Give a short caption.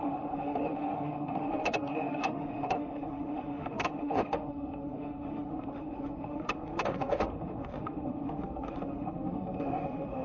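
Bicycle riding noise picked up by a camera mounted on the handlebars: a steady rolling hum throughout.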